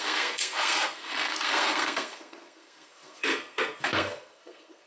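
Rubbing and scraping as a basin waste and its fittings are handled under a pedestal basin, followed by three sharp knocks about three and a half to four seconds in.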